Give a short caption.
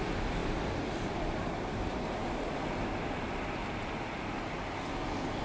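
Steady low rushing noise of rough surf breaking along the shore, with wind.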